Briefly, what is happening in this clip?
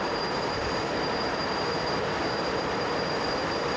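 Diesel-electric locomotives idling, a loud, unchanging drone with steady whining tones laid over it.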